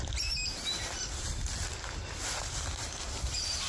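Footsteps rustling through long grass, over a steady low rumble on the phone's microphone.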